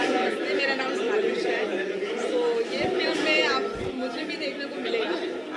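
Speech: several people talking at once, with overlapping chatter.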